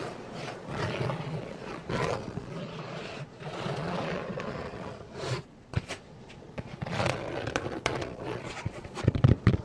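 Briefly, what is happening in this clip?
ASMR scratching and rubbing sounds.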